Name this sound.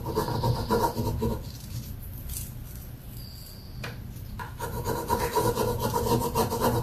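rubbing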